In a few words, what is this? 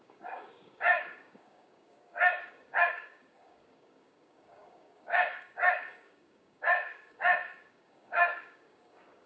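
dog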